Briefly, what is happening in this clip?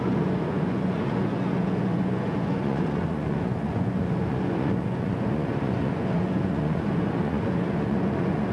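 Twin two-stroke Detroit Diesel V-16 engines of a converted torpedo retriever running steadily under way, a constant diesel drone with a low hum.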